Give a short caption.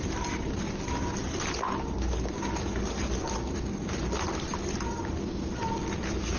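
Dry sand-cement lumps crumbled between gloved hands, the grit and powder falling onto wet cement slurry: a soft gritty crackle and patter.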